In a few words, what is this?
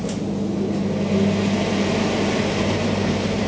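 elevator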